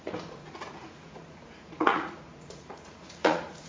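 Cardboard phone box being handled and unpacked on a table: a few light taps and knocks, with two sharper knocks about two seconds in and near the end.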